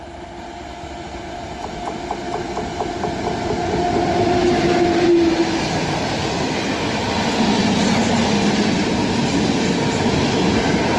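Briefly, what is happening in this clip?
A freight train of tank wagons passing.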